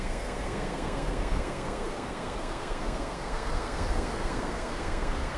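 Surf on a sandy Caribbean beach: small waves breaking and washing up the shore in a steady, continuous wash of noise, with a low rumble of wind on the microphone underneath.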